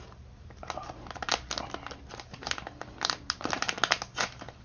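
Crinkling and crackling of a paper-and-plastic accessory packet being handled and pulled open by hand, in irregular crackles that grow busier after the first second.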